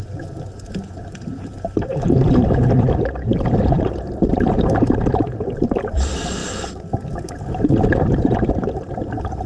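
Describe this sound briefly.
Scuba diver breathing through a regulator underwater.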